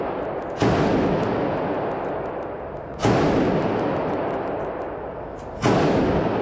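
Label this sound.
rifle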